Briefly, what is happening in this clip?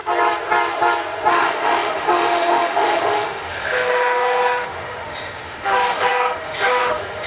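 Diesel locomotive multi-chime air horns sounding a long string of short and longer blasts, the chord changing from one blast to the next.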